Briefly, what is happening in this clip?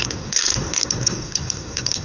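Small plastic snack sachet crinkling and tearing as it is handled and pulled open: a dense, irregular run of sharp crackles.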